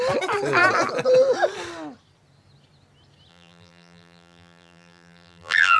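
High-pitched character voices chatter and coo without clear words for about two seconds, then stop. A baby starts giggling near the end.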